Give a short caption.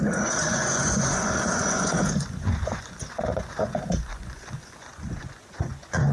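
Handling noise close to the microphone.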